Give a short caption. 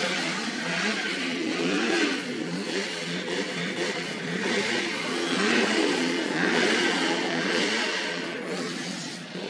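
Several small youth motocross bikes running on a dirt track, their engines revving up and dropping back over and over as the riders open and close the throttle and shift, several engines overlapping.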